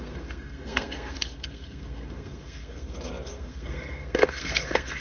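Near quiet, with faint handling noises from small plastic bags of beads and metal jewellery findings being moved on a table. A soft click comes about half a second in, and a brief cluster of light clicks and rustles comes near the end.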